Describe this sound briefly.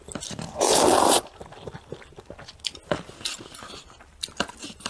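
A person slurping instant rice noodles and spicy broth from a paper cup.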